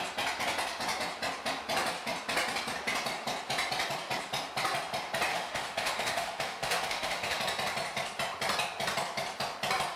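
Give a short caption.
2003 Yamaha Road Star Silverado 1600's air-cooled V-twin idling steadily through aftermarket exhaust pipes, a loud, fast, even pulsing exhaust beat.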